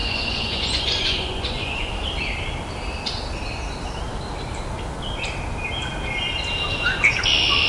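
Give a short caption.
Birds chirping and calling in repeated short bursts over a steady background drone of insects.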